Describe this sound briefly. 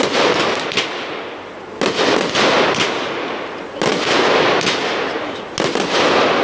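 Aerial fireworks display.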